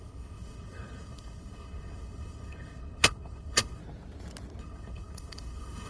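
Pickup truck's engine heard from inside the cab as it rolls slowly, a steady low rumble. Two sharp clicks about half a second apart come a little past the middle.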